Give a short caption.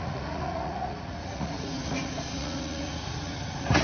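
Liebherr 946 crawler excavator working: its diesel engine runs steadily with a hydraulic whine that shifts in pitch as the boom and bucket move. Several sharp knocks and clatters of brick rubble as the bucket digs.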